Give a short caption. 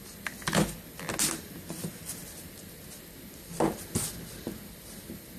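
Plastic back cover of a smartphone being pressed and snapped into place on the phone body: a series of scattered clicks and taps.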